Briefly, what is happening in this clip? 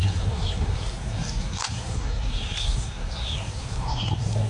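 Outdoor ambience.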